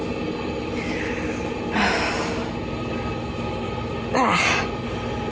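A woman's breathy sighs and gasps at the cold of an ice cube down the back of her shirt. There is a long breathy exhale about two seconds in, and a louder, short vocal whimper falling in pitch about four seconds in.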